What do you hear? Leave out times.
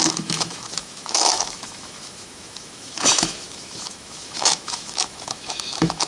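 MF8 Gigaminx puzzle being turned by hand: runs of rapid plastic clicks and clacks as its layers are twisted, with brief sparser pauses between runs.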